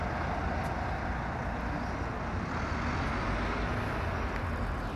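Steady city street traffic noise: vehicles running and passing on the road.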